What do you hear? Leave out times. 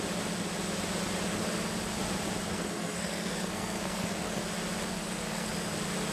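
DJI F550 hexacopter's six electric motors and propellers buzzing steadily, heard up close from the camera on board. The pitch wavers and shifts a little as the motor speeds change, over a thin, steady high whine.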